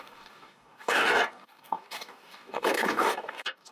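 Cardboard box and the plastic ChickenGuard door unit being handled as the unit is lifted out of its packaging: two spells of rustling and scraping, about a second in and again around three seconds in.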